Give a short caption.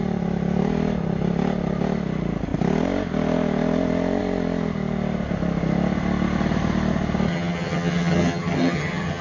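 Honda CRF250 dirt bike's single-cylinder four-stroke engine running off-road, its pitch rising and falling as the throttle opens and eases. Clattering and scraping knocks run throughout.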